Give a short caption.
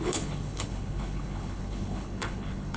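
Sterile surgical gloves being pulled on and worked over the fingers: scattered short snaps and rustles of the glove and its paper wrapper, over a steady low hum.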